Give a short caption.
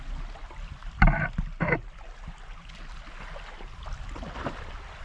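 River water flowing and gurgling over a steady low rumble. A few sharp knocks break through.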